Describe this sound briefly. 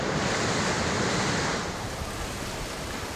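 Muddy floodwater rushing through a culvert and down a swollen creek.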